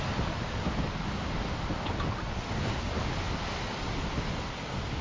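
Strong wind buffeting the microphone with a heavy, uneven low rumble, over the steady rush of surf on a stormy sea.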